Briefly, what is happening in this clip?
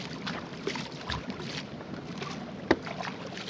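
Water splashing and sloshing irregularly as a plastic toy dump truck is rinsed in shallow muddy water, its bed filling and draining.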